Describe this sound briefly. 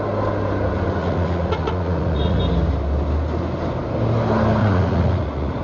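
Loaded Mitsubishi Fuso 220 PS dump truck's diesel engine pulling hard up a steep grade, getting louder as it approaches.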